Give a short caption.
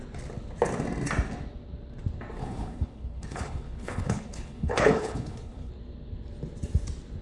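A French bulldog puppy playing with an empty plastic water bottle: irregular crinkling, crackling and knocking of the plastic.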